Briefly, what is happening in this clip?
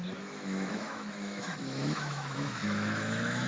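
Car drifting on wet tarmac: its engine revs up and down over and over as the throttle is worked through the slide, with a constant hiss of sliding tyres.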